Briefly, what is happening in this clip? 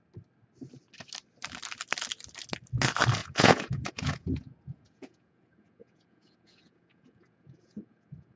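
Wrapper of a pack of football trading cards being torn open.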